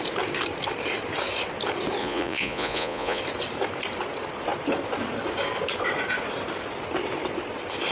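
A person chewing and biting food close to the microphone, with irregular crunches and clicks.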